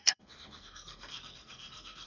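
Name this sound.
toothbrush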